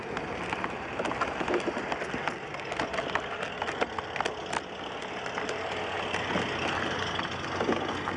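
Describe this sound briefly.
G-scale garden-railway model rolling along the track: a steady rattling rumble of small wheels on the rails, with frequent sharp clicks as they pass over the rail joints.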